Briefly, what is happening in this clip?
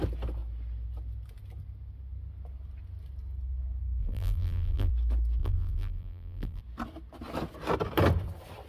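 Knocks, thuds and clattering as a car interior is dismantled, trim and loose parts knocking against the bare sheet-metal body, in two bursts with a low steady rumble between them.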